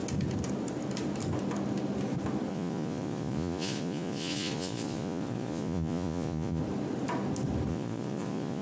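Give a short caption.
Plastic LEGO bricks clicking and clattering as pieces are handled and pressed onto a build: scattered sharp clicks over a steady low hum.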